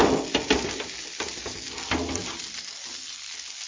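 Bacon-wrapped meatloaf sizzling on a Blackstone flat-top griddle, a steady frying hiss. During the first couple of seconds there are a few sudden clatters and crinkles as the aluminium foil pan covering it is lifted off with a spatula.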